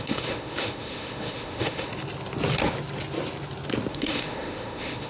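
Hand squeezing grated potato and onion against a metal mesh strainer to press out the liquid: faint squelching with a handful of short, sharp clicks, the loudest about halfway through.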